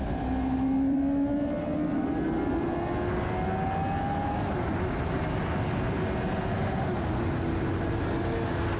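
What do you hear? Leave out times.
Onboard sound of a minitwin race motorcycle's twin-cylinder engine at high revs on track, mixed with wind rush. The engine note holds fairly steady and sags a little through the corners.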